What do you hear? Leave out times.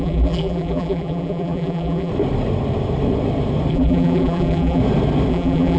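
Diesel railcar engine heard from inside the car as the train pulls away slowly from a stop, its low drone growing louder.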